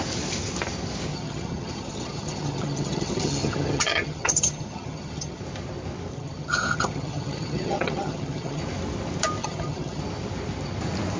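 Scattered metallic clicks and clinks of a hand tool and small steel parts being worked loose from a drum brake's wheel cylinder and adjuster. A sharp click comes just after the start and a quick cluster of clinks about three and a half seconds in, over a steady background noise.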